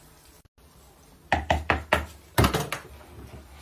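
A quick run of sharp kitchen knocks at a countertop where batter is being worked in a plastic bowl: about five in quick succession about one and a half seconds in, then three more half a second later.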